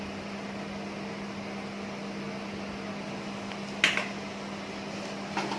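Steady electrical hum and fan noise of an induction cooktop under a steel pot, with one sharp clink about four seconds in and two lighter knocks a second and a half later.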